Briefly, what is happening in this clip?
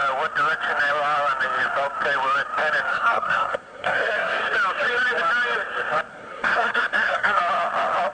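Fire department dispatch radio traffic: garbled, unintelligible voices through a narrow-band two-way radio, broken by several brief squelch drop-outs between transmissions. A low steady hum sits under some transmissions.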